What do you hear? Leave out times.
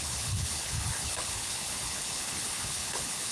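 A steady high hiss, with scattered faint clicks and soft taps as ripe mangoes are handled and eaten by hand.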